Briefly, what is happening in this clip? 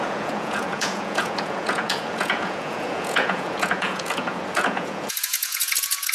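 Irregular metallic clicks and knocks of a ratchet and socket on an extension, working a corroded starter mounting bolt loose under the car, over a steady background hiss.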